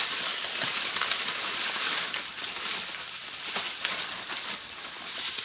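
Rustling and crinkling of packing material as a hand rummages inside a cardboard shipping box, with a few light ticks.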